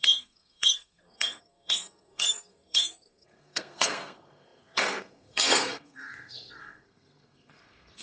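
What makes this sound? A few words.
hammer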